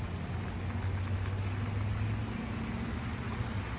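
Steady heavy rain falling on wet parking-lot pavement, with a low car engine hum that is strongest in the first half and then eases off.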